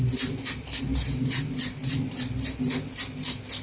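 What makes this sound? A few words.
razor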